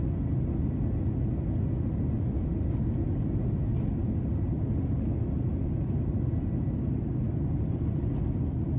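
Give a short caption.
Boeing 737-800 cabin noise heard from a window seat over the wing: a steady low rumble from its CFM56-7B engines at low thrust and the aircraft rolling on the ground while taxiing, with a faint steady whine above it.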